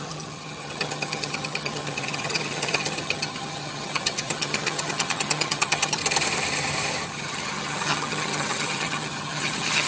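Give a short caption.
Metal lathe running as a cutting tool bores and turns a rusty steel bar held in a four-jaw chuck, giving a steady rasping cutting noise.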